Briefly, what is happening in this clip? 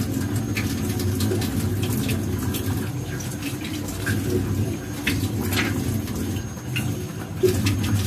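Tap water running into a kitchen sink as vegetables are washed by hand, with scattered knocks and clinks of utensils.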